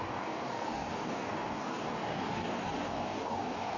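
Steady road traffic noise, an even rushing sound with no separate events.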